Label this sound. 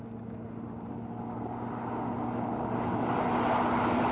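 pickup truck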